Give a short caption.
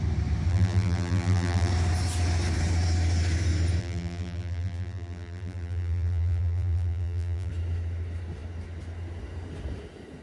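An Amtrak diesel-hauled passenger train approaching and passing along a station platform.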